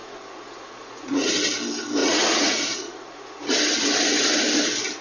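Industrial sewing machine stitching in three short start-stop runs beginning about a second in, the middle run the loudest.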